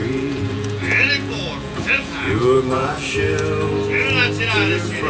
London, Wentworth Street market, CD seller